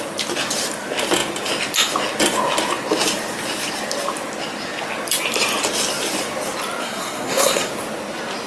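Fingers mixing and scraping rice and curry across a stainless steel plate, with several sharp clicks of fingers against the metal among soft wet squishing.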